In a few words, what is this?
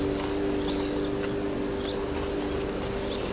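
horse hooves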